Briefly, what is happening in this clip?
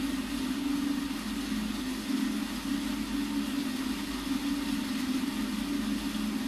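Steady machine-like hum with a low drone over a hiss.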